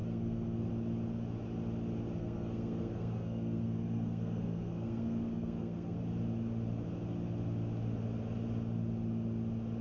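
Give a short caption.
Cessna 310Q twin-engine cabin in cruise: the two piston engines and propellers droning steadily.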